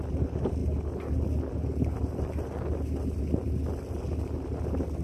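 Ferry's engines humming steadily as the ship gets under way from the berth, with wind buffeting the microphone.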